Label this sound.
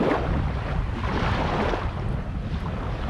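water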